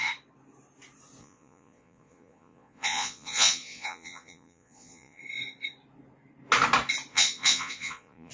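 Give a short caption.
A metal ladle and tongs clink and scrape against a clay pot and a ceramic plate as braised pork and corn are served. The clatter comes in irregular clusters of sharp knocks, with a steady low hum underneath.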